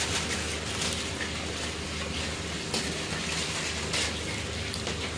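Water spinach sizzling and crackling in a hot pan as it is stir-fried, with scattered sharp pops over a steady hiss.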